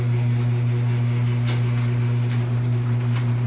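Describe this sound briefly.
Electric garage door opener motor running with a steady hum as the sectional garage door rises, with a few faint clicks.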